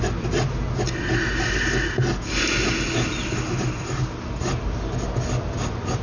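Pencil drawing on paper: a run of short strokes, with longer, continuous strokes from about one to four seconds in.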